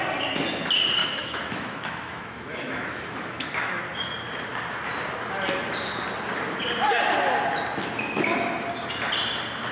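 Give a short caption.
Table tennis balls ticking off tables and paddles in rallies, coming in runs of quick hits, over background voices of other players.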